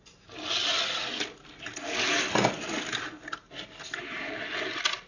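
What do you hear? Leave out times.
Die-cast metal toy cars clinking and clattering against each other as they are handled and dropped into a plastic bin full of other toy cars, in repeated bursts of small impacts.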